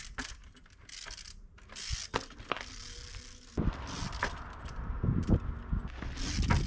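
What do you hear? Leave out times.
Crewkerz Jealousy 20-inch trials bike ridden over rocks: its freewheel ratchet clicks in quick runs again and again.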